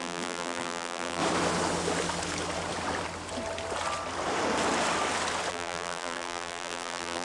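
Sea surf washing onto a beach, the noise swelling and falling back in slow surges.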